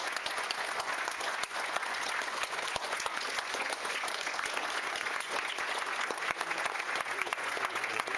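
Audience applauding: many hands clapping together in a dense, even patter at a steady level.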